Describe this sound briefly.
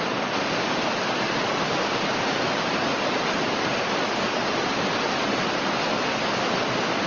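Rain-swollen forest stream rushing over small waterfalls and rapids: a loud, steady rush of water that never lets up, the stream running high with rainwater.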